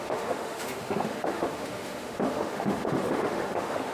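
Firecrackers going off: about seven sharp pops at irregular intervals, roughly two a second, the loudest about two and a half seconds in, over a steady outdoor hiss.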